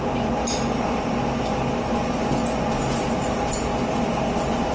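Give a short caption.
Metal forks clinking now and then against plates during a meal, a few short clicks at a time, over a steady hum.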